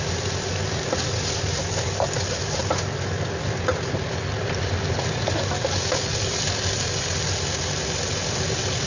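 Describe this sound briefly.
Peeled shrimp sizzling as they fry in a hot nonstick frying pan.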